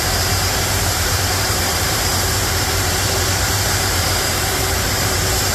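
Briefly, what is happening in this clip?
Boeing 747-400 Freighter's four jet engines running at taxi idle as the aircraft rolls slowly in to its parking stand. The sound is a loud, steady rush with a high whine held on one pitch.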